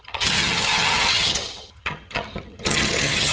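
A power wrench runs in two bursts of about a second each, one about half a second in and one near the end, tightening the transmission crossmember bolts. A few short clicks come before the first burst.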